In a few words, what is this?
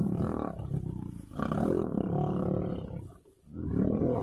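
lion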